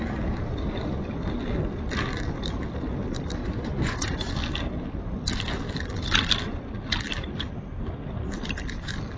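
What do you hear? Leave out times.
Bicycle riding noise at a bike-mounted action camera: steady wind and road rumble with scattered sharp clicks and rattles.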